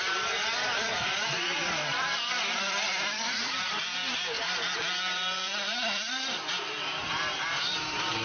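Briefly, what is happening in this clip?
Two-stroke engines of several 1/5-scale gas RC trucks racing, overlapping, each rising and falling in pitch as the throttle is opened and closed through the turns and jumps.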